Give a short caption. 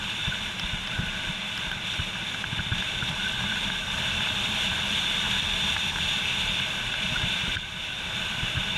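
Motorcycle running steadily at road speed, its engine note mixed with rushing air noise.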